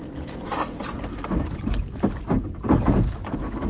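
Irregular knocks, rustles and water noise as a hooked bass is fought to the side of a bass boat, loudest around three seconds in, over a faint steady hum.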